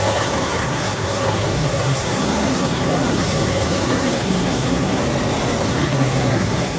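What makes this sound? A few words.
freight train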